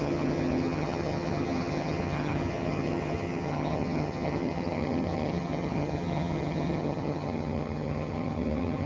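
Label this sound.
vehicle engine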